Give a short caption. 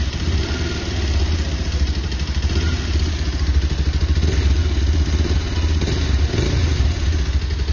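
Bajaj Pulsar 220F BS6's single-cylinder engine running steadily, heard at the silencer.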